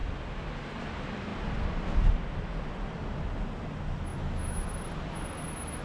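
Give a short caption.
Strong gusty wind buffeting the microphone: a low rumble that swells and drops.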